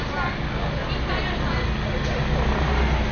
Zhongzheng St., 羅東鎮仁和里 - Walking in the traditional market
Walking in the traditional market, A lot of motorcycles, Rainy day, vendors peddling, Binaural recordings, Sony PCM D100+ Soundman OKM II
Yilan County, Taiwan, 9 December 2017, ~10:00